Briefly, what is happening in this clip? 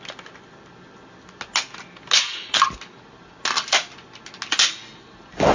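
Handling noise.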